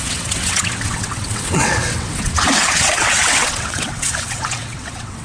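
A hooked pike thrashing at the water's surface beside the bank, splashing as a landing net is slid under it. The loudest splashing comes about two and a half seconds in and lasts about a second.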